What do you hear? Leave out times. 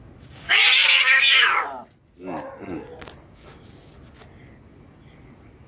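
Two domestic cats fighting.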